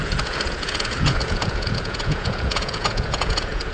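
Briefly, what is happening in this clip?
Bicycle being ridden: steady tyre and riding noise with low wind rumble, and many scattered clicks and rattles from the bike.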